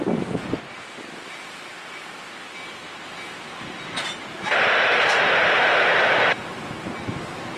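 New Jersey Transit passenger train easing along the track, with wind buffeting the microphone at first. About four and a half seconds in, a loud hiss-like burst lasts about two seconds and cuts off sharply.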